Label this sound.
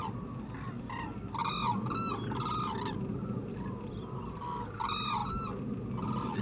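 crane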